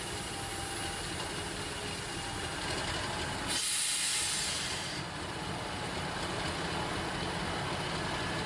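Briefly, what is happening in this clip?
Class 50 diesel locomotive's English Electric 16-cylinder engine idling with a steady whine.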